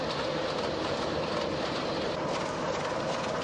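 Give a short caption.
Stationary industrial wood chipper driven by a large electric motor, running steadily with a loud mechanical drone.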